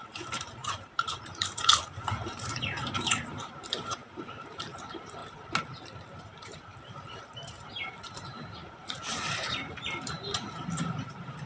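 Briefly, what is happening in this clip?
Close-up eating sounds: crisp fried papad crunching as it is bitten, and chewing, in scattered sharp crunches.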